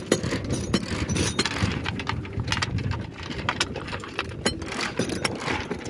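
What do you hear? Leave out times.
Halyard winch on an aluminium mast being cranked to hoist the mainsail, its ratchet giving many irregular clicks, along with the clack of sail slides going into the mast track.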